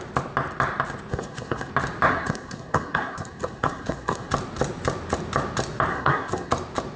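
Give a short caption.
Chef's knife slicing green onions on a wooden cutting board.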